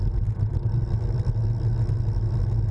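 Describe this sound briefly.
Steady wind buffeting and tyre rumble on tarmac, picked up by an action camera on the handlebars of a moving road bicycle, with a faint high whine that comes and goes.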